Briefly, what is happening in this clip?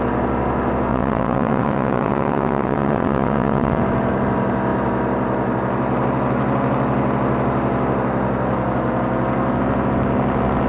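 Paramotor engine and propeller running steadily in flight.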